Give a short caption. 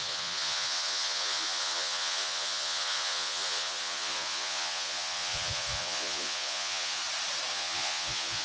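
Steady, even rush of a tall waterfall plunging into a gorge.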